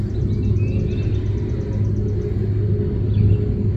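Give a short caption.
Rural outdoor ambience: a steady low background rumble, with songbirds chirping faintly. There are a few short whistled calls and one quick ticking trill.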